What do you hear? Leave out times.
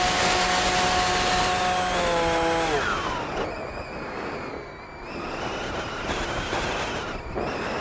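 Model aircraft's motor and propeller running with a steady pitched drone.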